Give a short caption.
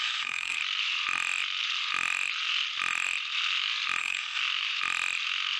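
A dense, steady chorus of calling wildlife.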